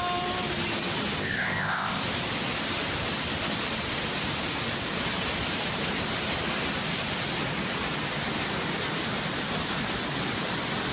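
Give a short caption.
Waterfall's loud, steady rush of falling water, heard from close behind the curtain of water.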